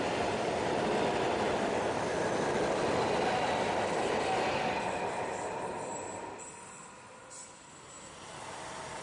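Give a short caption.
ICE high-speed train running past close by over a steel truss railway bridge.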